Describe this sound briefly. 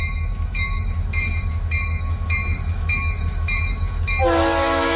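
Norfolk Southern diesel freight locomotive's air horn sounding the grade-crossing signal: long, long, short, long.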